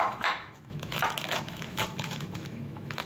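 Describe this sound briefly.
Knife sawing through the crisp, flaky phyllo crust of a baked spanakopita in a glass baking dish: crackling and crunching in stretches.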